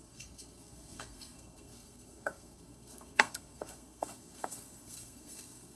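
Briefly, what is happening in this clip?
Wooden spoon stirring and scraping egg in a nonstick pan, with sharp taps of the spoon on the pan.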